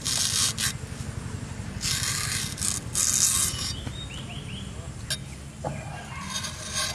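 Fresh banana-leaf midrib being split into strips against the iron blade of a bonti: rasping, tearing scrapes of plant fibre in three bursts, the longest in the middle.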